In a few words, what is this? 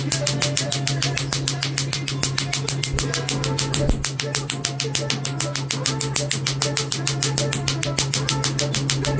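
tattoo removal laser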